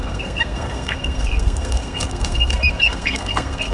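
A small flock of chickens, hens and chicks, clucking and chirping softly with short scattered calls as they peck at food scraps, with a few light clicks over a low rumble.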